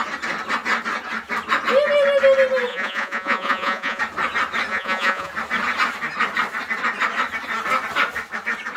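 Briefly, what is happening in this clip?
A flock of young domestic ducks calls continuously as they crowd around to be fed.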